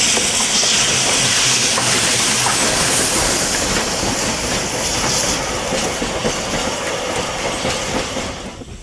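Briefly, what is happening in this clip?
Mika-type (2-8-2) steam locomotive 6021 with a freight train drawing near and passing at slow speed: a steam hiss with scattered clicks from the wheels on the rails, growing louder to its loudest as the engine goes by.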